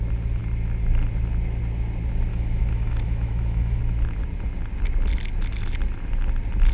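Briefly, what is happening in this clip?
SUV engine running as it drives slowly over beach sand, its note stepping up and down a few times.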